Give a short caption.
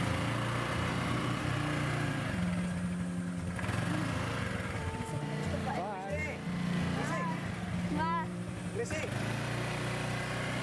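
A Honda Vario motor scooter's small single-cylinder engine runs at idle and light throttle, its pitch stepping up and down.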